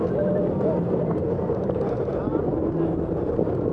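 Street traffic noise heard from a moving bicycle: a steady low rumble, with people's voices faintly mixed in.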